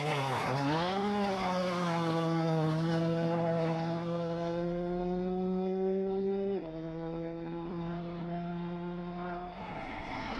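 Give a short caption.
Rally cars driving flat out on a gravel special stage, one clip after another. The engines rev high, and the pitch dips as the drivers lift for corners before climbing again through the gears, with tyres and gravel hissing underneath.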